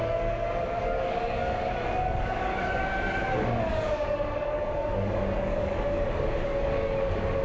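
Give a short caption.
Lamborghini Aventador SV Roadster's V12 engine with a Brilliant aftermarket exhaust, heard from the open cabin while it drives through a tunnel, the echo filling the sound.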